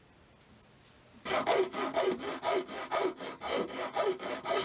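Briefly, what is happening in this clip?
Hand sanding of a guitar nut blank held in a wooden jig.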